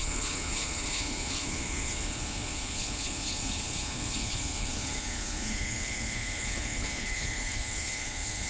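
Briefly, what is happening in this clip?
Corded electric hair trimmer running with a steady, even buzz as it cuts hair along the neckline and around the ear.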